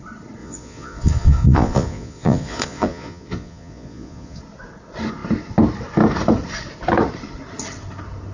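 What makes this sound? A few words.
footsteps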